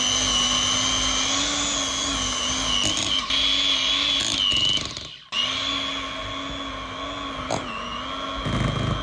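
Electric hand mixer running steadily, its beaters churning thick whipped cream, with a high motor whine. The sound cuts out briefly about five seconds in, then the mixer runs on.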